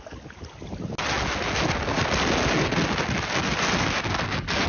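Hurricane winds buffeting the microphone: a loud, steady rush of wind noise that starts abruptly about a second in. Before it, floodwater gives a quieter low sloshing.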